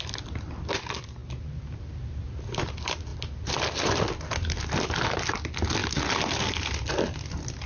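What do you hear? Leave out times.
Plastic shrink wrap on a toy box crinkling and crackling as hands grip and turn the box.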